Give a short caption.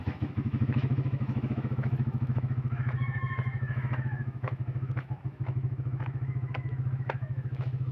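A small engine running at a steady speed, with a fast, even putter and scattered faint clicks.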